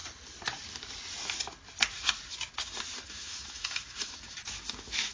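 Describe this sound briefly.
Sheet of paper being folded by hand, its creases pressed flat: irregular rustling with many short sharp crackles and taps.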